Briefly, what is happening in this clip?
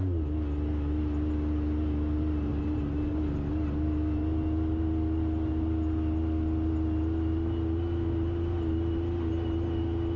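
Yamaha YXZ side-by-side's three-cylinder engine running under way.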